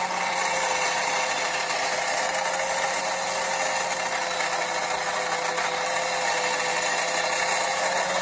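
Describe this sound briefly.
Cragstan Mr. Fox the Magician, a battery-operated 1960s tin toy, starting up: a few light clicks.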